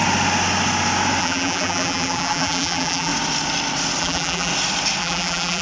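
Engine of an SQRS/PQRS track-relaying gantry machine running steadily at idle, a little louder at first.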